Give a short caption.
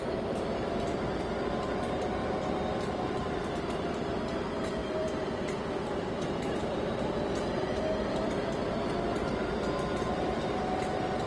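Class 67 diesel-electric locomotive running slowly into the station at the head of a train of Mk3 coaches: a steady rumble of engine and wheels.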